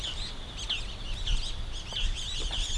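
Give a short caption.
Birds chirping over a steady high trill and a low rumble of wind on the microphone.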